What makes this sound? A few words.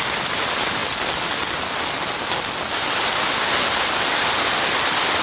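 rain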